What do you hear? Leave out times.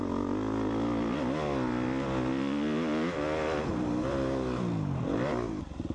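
2014 Suzuki RM-Z250 dirt bike's four-stroke single-cylinder engine under way on a trail, the revs rising and falling again and again with the throttle.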